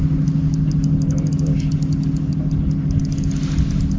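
Steady low hum of a bass boat's bow-mounted trolling motor running, with a low rumble underneath.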